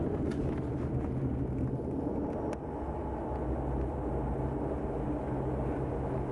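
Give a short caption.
Cabin noise of a passenger plane on final approach: a steady low engine drone.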